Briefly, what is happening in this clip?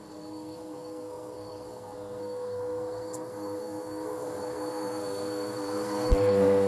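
Bagless upright vacuum cleaner running while pushed over thick shag carpet: a steady motor whine over rushing suction.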